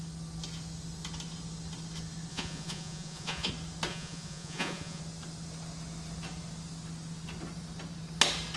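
Irregular small clicks and ticks of a handheld screwdriver turning a screw into the thin sheet-metal bracket of a tankless water heater, with one sharper click near the end. A steady low hum runs underneath.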